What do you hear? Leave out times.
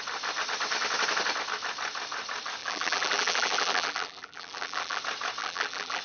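Motor-driven LEGO Technic V-twin model engine running: a small electric motor whirring while the plastic pistons and crank clatter in a rapid, even rhythm.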